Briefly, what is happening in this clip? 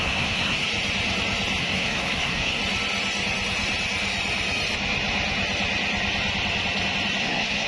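Sawmill band saw cutting lengthwise through a log: a steady high whine of the blade in the wood over a constant low hum from the machine.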